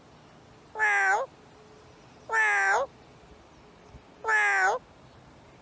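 Three drawn-out meow calls, each about half a second long and ending with a slight upward turn in pitch, spaced about two seconds apart.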